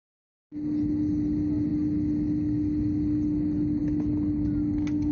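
Airliner cabin noise of the jet engines running steadily while the plane taxis, a constant low hum over an even rushing noise, cutting in abruptly about half a second in. A single click sounds near the end.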